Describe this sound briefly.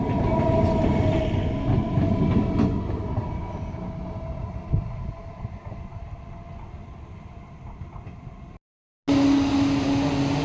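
A MEMU electric passenger train running past at speed, its wheels clattering over rail joints.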